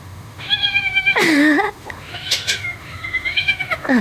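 Kitten meowing again and again in long, drawn-out cries, the loudest and harshest one about a second in. A few sharp clicks come between the cries.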